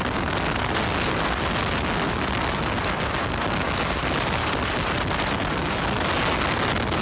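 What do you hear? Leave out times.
Heavy wind buffeting on the microphone of a chopper motorcycle at highway cruising speed, mixed with the steady running of the bike's engine.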